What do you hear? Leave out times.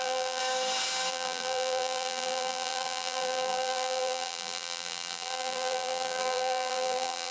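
A homemade CNC router's spindle whines steadily while a 1/4-inch ball-nose bit makes a roughing cut in wood, with a rasping cutting noise underneath. The whine dips and shifts pitch briefly a couple of times.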